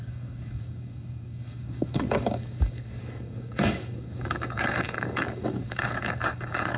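Chess pieces being handled on a board, with a few light clicks and one sharp knock just before four seconds in as a piece is set down or strikes another, followed by scraping and rustling of the pieces and the recording phone. A low hum runs underneath.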